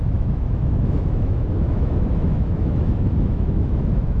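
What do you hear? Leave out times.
A car driving along, with a steady low rumble of wind buffeting the microphone over the road noise.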